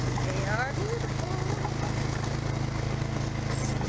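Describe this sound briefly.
A 2012 Polaris Sportsman 500 ATV's single-cylinder four-stroke engine running steadily under way.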